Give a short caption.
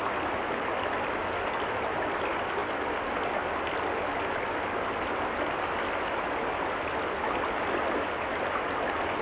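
Steady rush of a shallow, rocky trout stream running over a riffle.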